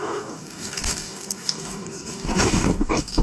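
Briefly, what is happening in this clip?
Chickens clucking softly in the background, a quick, steady run of low clucks.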